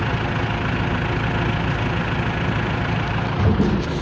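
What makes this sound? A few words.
tractor engine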